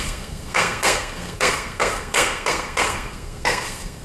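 Chalk writing on a chalkboard: about nine quick strokes at an uneven pace, each a sharp tap of the chalk that trails off in a brief scrape.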